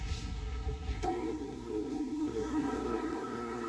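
A steam launch's whistle sounds a chord of several notes at once. It starts suddenly about a second in over a low rumble and is held steady.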